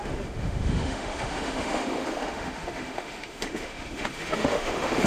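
Mountain bike rolling down a dirt trail into a shallow rocky stream crossing, its tyres splashing through water and rattling over stones. Scattered clicks build in the second half, with a sharp knock near the end.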